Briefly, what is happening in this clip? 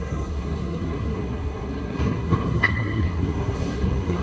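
A Siemens Combino tram running along street rails toward the listener.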